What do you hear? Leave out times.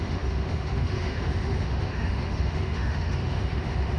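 Diesel-hauled passenger train running toward the listener through a rail yard.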